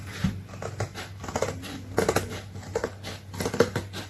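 Scissors cutting through thin cardboard: a run of faint snips, roughly one every half second.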